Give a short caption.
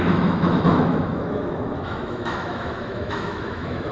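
Pool break shot.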